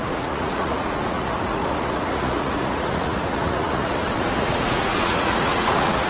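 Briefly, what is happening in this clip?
Steady rushing harbourside noise, with no single distinct source standing out.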